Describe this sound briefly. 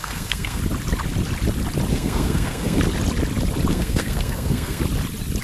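Wind buffeting the camera microphone in an uneven low rumble, over the splash and drip of a double-bladed kayak paddle dipping into the water stroke after stroke.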